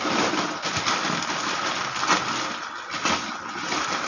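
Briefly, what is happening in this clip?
Plastic grocery packets crinkling and rustling as they are handled and unpacked.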